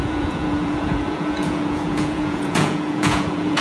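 Kitchenware being handled as batter is readied for pouring: three short scraping knocks in the second half, over a steady low hum.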